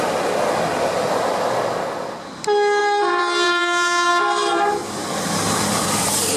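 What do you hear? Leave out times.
UK trains passing at speed with horns.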